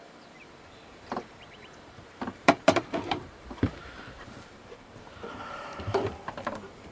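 A string of sharp clicks and knocks, with a quick cluster of them about two and a half seconds in, then a short scraping rustle near the end.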